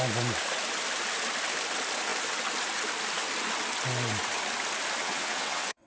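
Spring water running out of a mossy rock face and splashing down onto stones, a loud, steady rushing sound.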